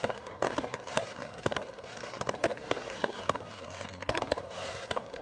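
Aerial firework shells bursting in a fireworks display: many sharp bangs and pops in rapid, irregular clusters, with a steady hiss between them.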